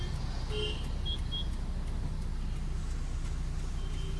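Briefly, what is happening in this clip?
Steady low rumble of a car's engine and road noise heard from inside the cabin.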